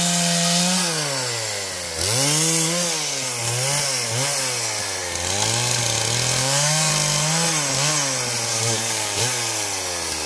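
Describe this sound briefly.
Stihl two-stroke chainsaw idling steadily.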